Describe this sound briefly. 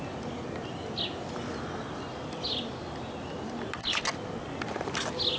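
Steady distant hum of motorway traffic from the A1 Autostrada.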